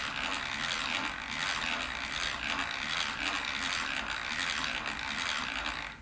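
Egg-beater hand drill cranked steadily, its gear wheel driving the pinion, as a 1/4 inch bit bores into a wooden board. The cranking stops near the end.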